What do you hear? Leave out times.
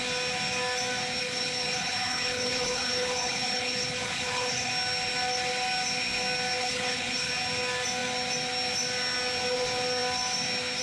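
CNC router spindle motor running at speed with a steady high whine, its carving bit cutting into a wooden door panel.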